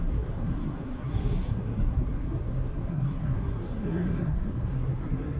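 Steady engine and road noise of a car heard from inside the cabin while driving.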